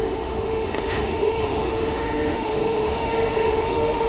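Suburban electric multiple-unit local train approaching along the track: a steady drone with a held tone, growing slowly louder as it nears. One brief click sounds about a second in.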